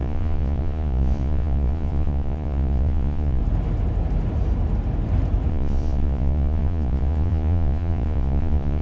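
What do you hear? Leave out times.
Steady low rumble of road and engine noise inside a vehicle cruising on a highway, heard from the cabin.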